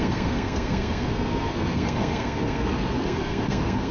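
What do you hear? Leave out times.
Passenger train running along the track, heard from the window of a coach: a steady rumble with clickety-clack of the wheels on the rails.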